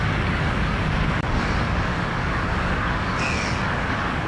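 Steady wind rumble on the microphone, with two short bird calls, one about one and a half seconds in and a clearer one about three and a half seconds in.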